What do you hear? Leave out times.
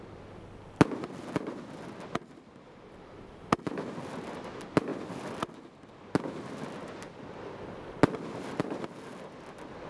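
Bright Star 'Satanic Desecration' 200-shot barrage firework cake firing.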